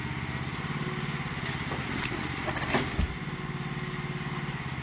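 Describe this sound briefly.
Small engine of a Chinese mini excavator running steadily while the machine breaks up a concrete pool deck about 4 inches thick, with occasional sharp knocks and cracks as the bucket strikes and breaks the slabs.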